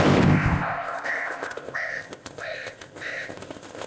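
A volley of rifle shots from a firing squad dies away in an echo at the very start. Then crows caw, about four harsh calls spread over the next few seconds.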